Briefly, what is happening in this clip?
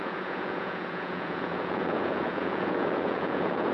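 DJI F550 Flame Wheel hexacopter in flight, its six motors and propellers whining steadily.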